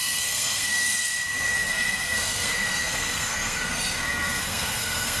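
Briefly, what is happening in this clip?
Double-stack container cars of a freight train rolling past, their steel wheels squealing in long, high, steady tones that shift pitch now and then, over the continuous low rumble of the cars on the rails.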